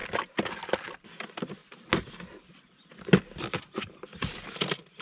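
A plastic toolbox full of tools being handled: tools and packets rattling and rustling with many irregular clicks, and a couple of sharper knocks as the lid is shut and latched.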